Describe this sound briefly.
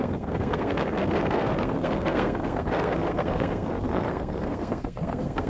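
Motorcycle engine running while riding along a paved road, with wind rushing over the microphone.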